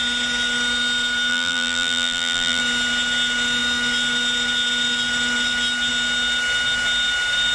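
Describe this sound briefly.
HTG6090 4-axis CNC router's spindle running, a steady high-pitched whine, as its bit carves a wooden Buddha head turning on the rotary axis. The mix of tones shifts a few times as the cut moves.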